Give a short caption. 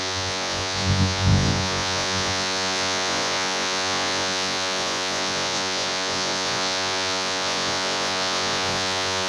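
Steady rain falling. A few short low rumbles come and go, and there is one sharp knock.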